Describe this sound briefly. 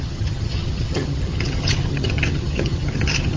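Light, scattered clicks and taps of a plastic body panel being handled and pressed into place on a motorcycle frame.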